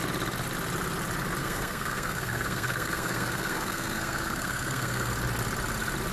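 Small German vertical-boiler model steam engine, thought to be a Carette of about 1911, its oscillating cylinder running steadily under steam. It is very quiet: a faint, even, rapid whirr.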